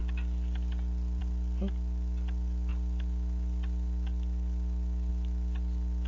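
French crystal regulator clock's open escapement ticking about two to three times a second with uneven spacing: the clock is running out of beat while its pendulum is being set by hand. A loud steady mains hum runs under it, from a camcorder on AC power that lacks a ground. There is a short handling bump about one and a half seconds in.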